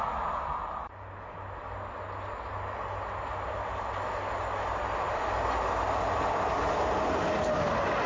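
An Intercités train of Corail coaches hauled by an electric locomotive, approaching and passing at speed. Its rumble and wheel noise grow steadily louder after a sudden drop about a second in, with a falling tone as the train goes by near the end.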